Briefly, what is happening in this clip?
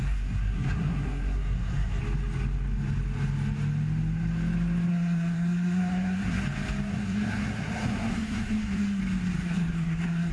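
Race car engine at high revs heard from the open cockpit, its pitch climbing slowly several times and dropping as the car slows for corners, over a steady rushing noise.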